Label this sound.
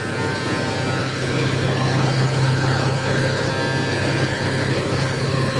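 PA system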